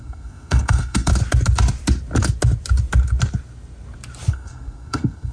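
Typing on a MacBook Air laptop keyboard: quick runs of key clicks, thinning to a few scattered keystrokes in the second half.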